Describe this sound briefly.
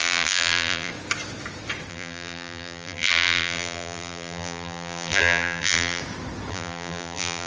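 Clicks and knocks of parts and tools being handled at the side of a Subaru transmission in the engine bay.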